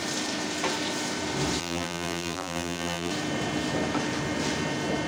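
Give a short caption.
Gnocchi dropped into a pan of hot butter and sizzling gently over a steady kitchen hum.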